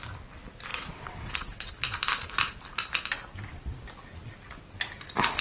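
A poodle eating from a plastic bowl: quick runs of crunching and clicking as it chews its food and noses the bowl, in bursts with short pauses, with a louder clatter about five seconds in.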